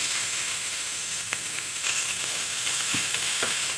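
Potato and pea mixture sizzling in a hot kadhai, stirred with a metal spatula that scrapes and taps the pan a few times.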